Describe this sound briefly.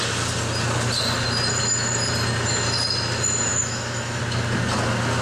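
Long-reach demolition excavator's diesel engine running steadily while its hydraulic crusher jaws break up reinforced-concrete floors, with scattered cracks and crashes of breaking concrete and falling rubble and a few brief high squeals.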